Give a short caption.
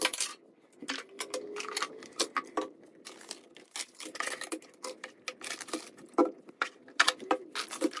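Plastic and glass toiletry jars and bottles being picked up and set down on a wooden cabinet shelf, a quick run of clicks and knocks.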